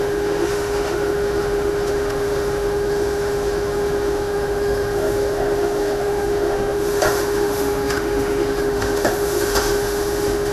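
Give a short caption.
A steady electrical or machine hum with one constant tone running throughout.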